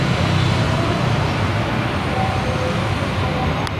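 Steady low rumble of distant engines across an airfield, with one sharp click near the end.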